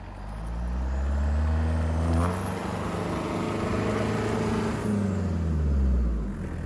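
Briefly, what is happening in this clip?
Toyota Land Cruiser engine revving under load as the truck ploughs through deep snow on chained tyres.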